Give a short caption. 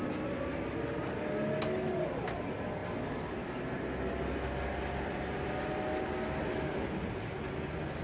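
Inside a city bus on the move: steady engine drone and road rumble, with a whine that rises in pitch several times as the bus gathers speed.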